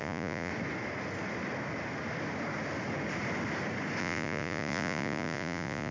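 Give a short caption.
Train running at a steady speed over a river bridge, a continuous rumble of wheels on the rails heard from inside the carriage.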